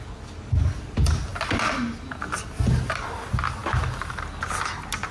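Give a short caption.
Irregular light knocks and clicks, about a dozen, unevenly spaced.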